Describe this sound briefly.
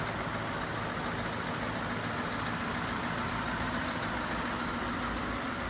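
Scania R580 truck's V8 diesel engine idling steadily.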